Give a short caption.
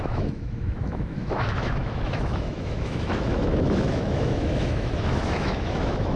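Wind buffeting the microphone of a camera on an electric scooter moving at speed.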